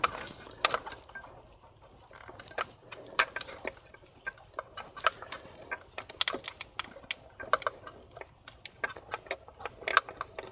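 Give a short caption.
Irregular small clicks, taps and rattles of plastic and metal parts being handled as hands work the intake manifold and its wiring connectors loose on a VW/Audi 2.0T TSI engine.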